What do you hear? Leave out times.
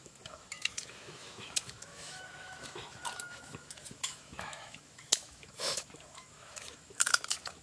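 Spoons clinking and scraping against soup bowls as people eat, in scattered sharp clicks.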